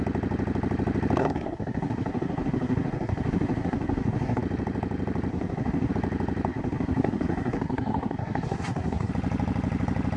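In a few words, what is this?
motorcycle engine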